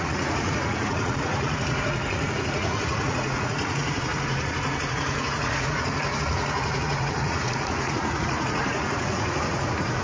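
A motor running steadily, with a low hum under an even hiss.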